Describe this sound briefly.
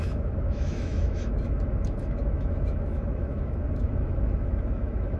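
Steady low vehicle rumble inside a Jeep's cabin, with a few faint rustles and clicks.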